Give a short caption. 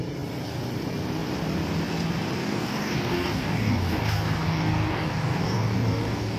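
Tour bus's diesel engine running as the bus approaches and passes close by, growing louder as it goes past, with tyres hissing on the wet road.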